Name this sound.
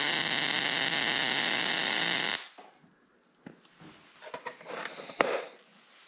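welding arc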